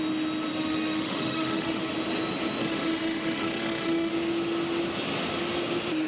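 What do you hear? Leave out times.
Airbus A330-200's GE CF6-80 turbofan engines running at low taxi power as the airliner taxis: a steady jet rush with a constant low hum.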